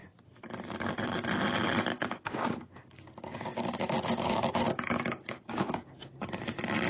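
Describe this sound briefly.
A pointed scribing tool scratching straight lines into a small black square plate.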